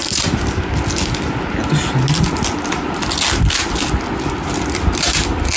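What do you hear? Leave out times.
Gift-wrapping paper crinkling and tearing as a present is unwrapped by hand, in several short rips.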